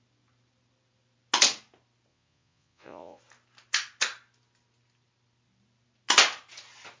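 Airsoft pistol fired twice, about five seconds apart, each shot a sharp snap. Between the shots the slide is racked with two quick clicks to cock the gun. A few lighter knocks follow the second shot as the target is knocked down.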